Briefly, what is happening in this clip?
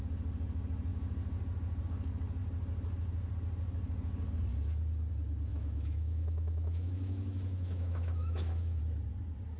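Off-road vehicle engine running at low revs under load as it crawls up a rock climb, its note rising and falling a little as the throttle is worked, with an occasional sharp knock.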